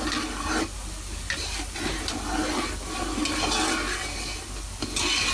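Sliced onions sizzling as they fry in oil in a large metal pot, being browned to light brown, while a metal spoon stirs them and clicks against the pot several times.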